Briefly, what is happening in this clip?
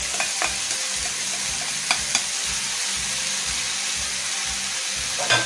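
Carrot and cabbage strips sizzling in a hot frying pan, a steady frying hiss. A spatula scrapes and knocks against the pan as the cabbage is stirred in.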